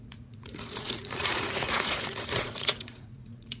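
Crinkling and rustling of the toy's patterned packaging wrap as small doll accessories are handled and unwrapped, building about a second in and fading before the end.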